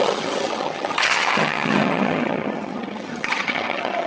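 Hockey goalie's skates scraping the ice as he pushes off and slides across the crease, the loudest scrape about a second in and fading away. There is a sharp knock shortly after it and another near the end.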